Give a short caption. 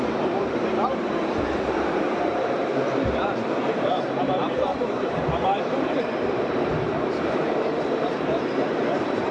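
Crowd babble: many voices talking at once in a steady, even murmur, with no single voice standing out.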